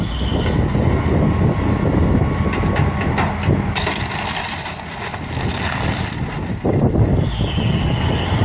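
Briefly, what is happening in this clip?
Front-end loader's diesel engine running under load as it pushes into and crushes half of a mobile home, with repeated cracking and crunching of the home's walls and framing.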